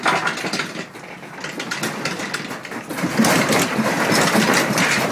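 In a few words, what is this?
rattling objects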